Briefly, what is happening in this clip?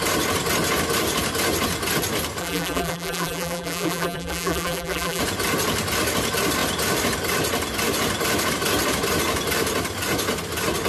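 Sole-stitching machine running, driving stitches through the leather sole in a fast, even rhythm.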